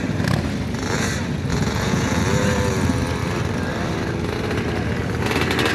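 Several classic motorcycles ride slowly past one after another, their engines running in a loud, steady, overlapping rumble.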